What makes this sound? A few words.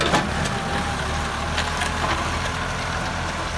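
tractor engine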